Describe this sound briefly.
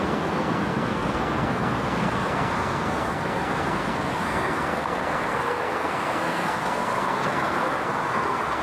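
Steady road traffic noise from cars and an articulated bus passing through a street intersection.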